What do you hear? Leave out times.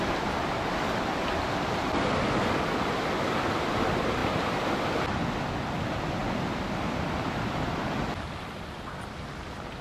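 Floodwater running off the hills in a fast torrent: a steady, loud rush of water.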